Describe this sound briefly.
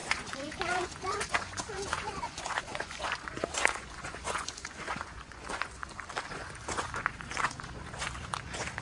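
Footsteps of several people walking on a gravel trail, a steady run of short crunching steps.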